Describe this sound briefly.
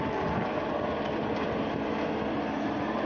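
Loader engine running steadily at a constant pitch.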